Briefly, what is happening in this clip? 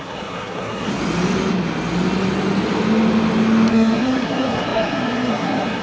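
Road traffic: motor vehicles passing close by, their engine notes rising and falling over the rush of tyres.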